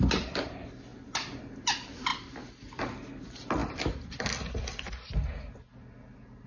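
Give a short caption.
Great Pyrenees puppy playing on its back, making short yips and vocal play noises among a run of quick knocks and clacks.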